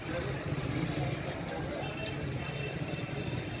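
Outdoor street noise: a steady low rumble with indistinct voices mixed in.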